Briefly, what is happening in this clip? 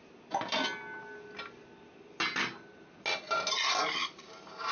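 A metal utensil clinking and scraping against an aluminium wok as stir-fry is dished onto a plate: a series of sharp strikes, several left ringing.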